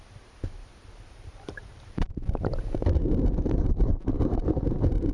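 A camera going under the surface of a shallow, rocky river about one and a half seconds in. Faint handling knocks above water give way suddenly to the loud, muffled low rumble of flowing river water heard from underwater, with many short crackles.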